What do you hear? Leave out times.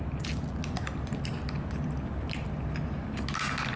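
Close-miked eating of Filipino street food: a person biting and chewing, heard as many irregular sharp clicks and smacks.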